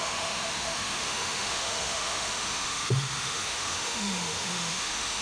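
Steady whooshing machinery noise of a factory workshop, with one short, sharp thump about three seconds in.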